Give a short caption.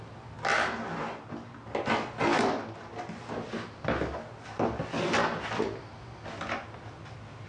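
Cardboard shipping box being opened: the tape along the flaps is cut and the flaps are pulled back, in about five short scraping, rustling bursts of cardboard. After them comes only faint handling.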